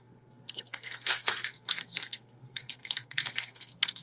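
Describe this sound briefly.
Topps Chrome football card pack wrappers being torn open and crinkled, with cards handled, in irregular bursts of rustling and short pauses.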